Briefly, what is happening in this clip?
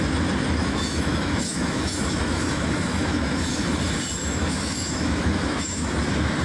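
A rake of BTPN petroleum tank wagons rolling past.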